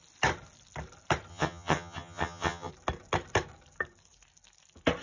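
A utensil knocking and scraping against a pan as a hot flour-and-oil roux is scraped out into red chili sauce. It is a quick run of sharp knocks, about three a second, then a short pause and a few more knocks near the end.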